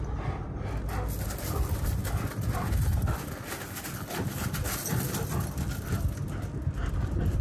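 Two year-old Kangal dogs play-fighting on gravel: scuffling bodies and paws scraping and crunching on the stones in many short irregular crunches.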